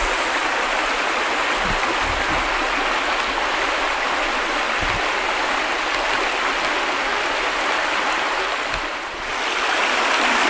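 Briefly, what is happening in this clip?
Shallow stream running over a stony bed: a steady rush and burble of water.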